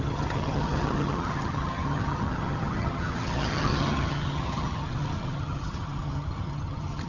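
Street traffic: a motor vehicle's engine running close by with a low rumble, easing off after the middle.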